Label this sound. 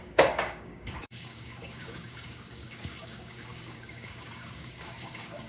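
pouring water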